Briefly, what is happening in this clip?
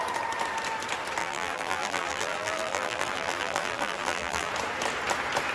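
Congregation applauding steadily in a large stone church.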